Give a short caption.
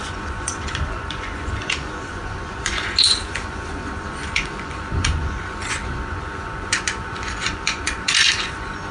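Small plastic toy trucks being handled and set down on a tiled floor: scattered clicks, knocks and short rattles of hard plastic, a few louder clusters, over a faint steady hum.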